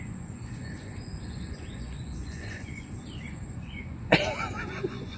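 Steady low outdoor background rumble with faint high chirps. About three and a half seconds in, a short, loud burst of a person's voice.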